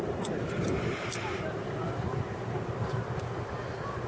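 Outdoor ambience: a steady low rumble with faint voices in the background and a few light clicks in the first second and a half.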